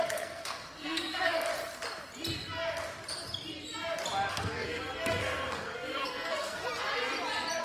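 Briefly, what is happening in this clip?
Gym sounds of a basketball game: the ball dribbling and bouncing on the court amid overlapping spectator voices, echoing in a large hall.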